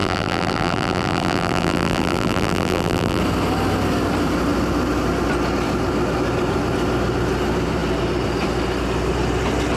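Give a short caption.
Diesel-electric locomotive engine running steadily as the locomotive slowly pulls the train away and passes by.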